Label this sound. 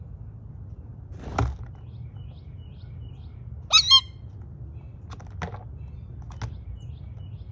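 blue jay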